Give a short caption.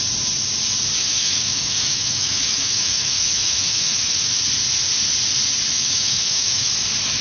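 Steady hiss of compressed air at a tyre-changing machine.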